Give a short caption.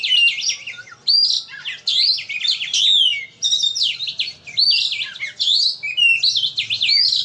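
Oriental magpie-robin singing loudly and almost without a break: a rapid, varied stream of whistles, chirps and trills, full of imitations of other birds' calls.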